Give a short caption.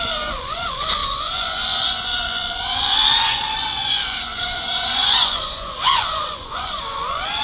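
FPV racing quadcopter's brushless motors whining in the distance. The pitch keeps rising and falling as the throttle changes while it flies around.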